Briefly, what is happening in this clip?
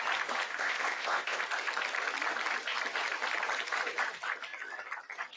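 Audience applauding.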